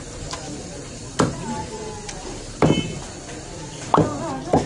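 Large butcher's cleaver chopping raw chicken breast on a wooden log chopping block: four sharp chops, the last two close together.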